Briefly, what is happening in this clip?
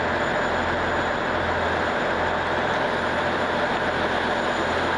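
Diesel multiple-unit commuter train standing with its engine idling: a steady, unbroken engine hum.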